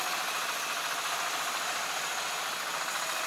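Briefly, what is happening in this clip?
Kubota ARN460 crawler combine harvester's diesel engine running steadily with its machinery and tracks.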